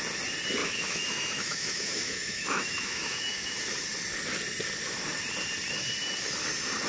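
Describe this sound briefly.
Forest ambience: a steady high insect drone.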